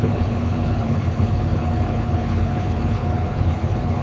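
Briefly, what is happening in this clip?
Tractor diesel engine running steadily, heard from inside the cab.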